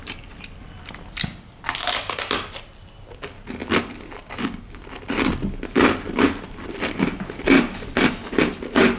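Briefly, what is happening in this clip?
Close-miked eating sounds: soft chewing of penne pasta.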